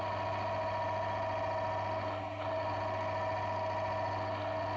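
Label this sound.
friction test machine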